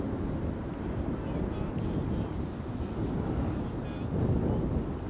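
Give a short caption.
Wind buffeting an outdoor microphone: an uneven low rumble that swells and eases throughout, with a few faint clicks.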